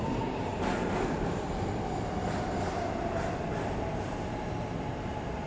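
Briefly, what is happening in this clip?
A Market-Frankford Line subway train running in the station with a steady rumble.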